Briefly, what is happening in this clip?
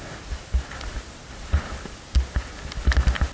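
A horse's hoofbeats on turf, picked up through a helmet-mounted camera as dull low thumps in uneven clusters.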